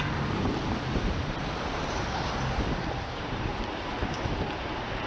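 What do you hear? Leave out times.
Wind rushing over the microphone of a camera on a moving bicycle, over the hum of city traffic.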